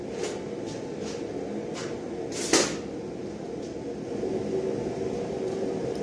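Steady hum of the forge running while the workpiece heats, getting a little louder partway through. A few faint clicks and one sharp knock about two and a half seconds in.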